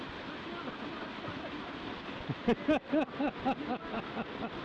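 Steady rushing of whitewater through a river rapid. About halfway through, a person's voice rises briefly over it in a short burst of quick, bending sounds, louder than the water.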